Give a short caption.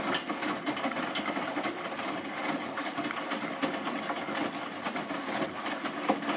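Hotpoint NSWM 843C front-loading washing machine in the wash phase of a full load: the drum turns, tumbling wet clothes through the water with a steady sloshing noise.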